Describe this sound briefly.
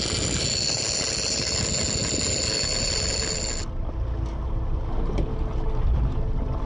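Big-game trolling reel's drag screaming in a steady high whine as a giant Atlantic bluefin tuna strips line on a long run.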